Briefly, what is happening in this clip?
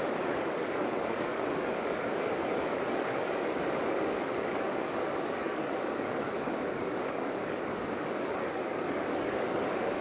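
Steady airflow rushing over the onboard camera of a Delta Speed XS RC delta-wing model in flight.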